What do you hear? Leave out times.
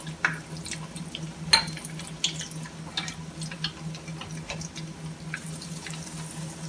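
Battered chicken pieces deep-frying in hot oil in a wok: irregular sizzling and sharp popping crackles, over a steady low hum.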